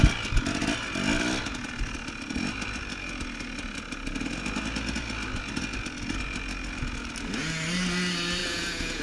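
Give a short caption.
KTM 250 enduro dirt bike engine running quietly.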